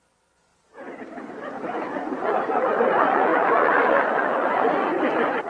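Sitcom laugh track: audience laughter that starts about half a second in, swells quickly and keeps going.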